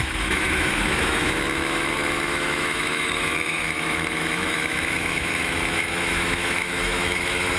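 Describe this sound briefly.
Motorcycle engine heard from the rider's own bike while cruising, with wind and road noise on the microphone.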